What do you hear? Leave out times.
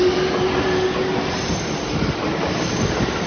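E231 series 1000-subseries electric multiple unit pulling away and accelerating past.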